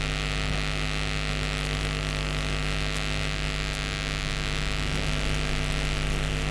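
Steady low electrical hum with a faint hiss over it, the background noise of the recording chain between narration.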